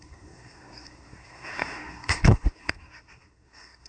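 Hand-handling noise from working a wristband off the wrist: mostly quiet, then a faint rustle and a few sharp clicks with one heavier thump between two and three seconds in.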